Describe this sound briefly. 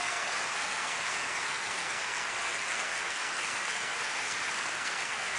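Audience applauding in a concert hall. The clapping starts abruptly, eases a little.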